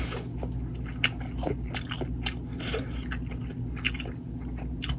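A person chewing ramen noodles close to a headset microphone: soft, irregular wet clicks and smacks, over a faint steady low hum.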